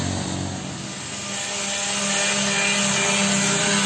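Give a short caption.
Corded electric palm sander running against the steel tailgate of a pickup, sanding off old paint and rust: a steady motor hum with the rasp of sandpaper on metal.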